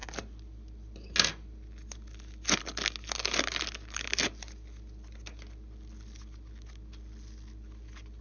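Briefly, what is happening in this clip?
Thin plastic piping bag crinkling and being torn and peeled off a lump of slime: a few scattered sharp crackles.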